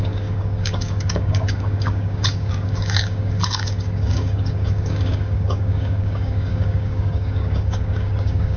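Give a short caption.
Close-miked eating sounds: chewing instant carbonara noodles, with wet mouth clicks and smacks scattered throughout, over a steady low hum.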